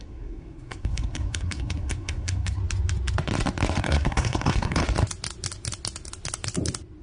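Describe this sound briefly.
Close-up handling noise: crackly rustling and scratching of a mesh zip pencil pouch.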